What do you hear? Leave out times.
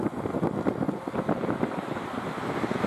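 Wind buffeting the microphone: a loud, gusty rumble that flutters and surges unevenly.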